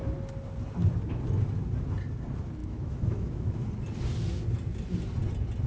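Low rumble of a passenger rail car rolling slowly over the track during switching, heard from inside the car. There is a single knock about half a second in.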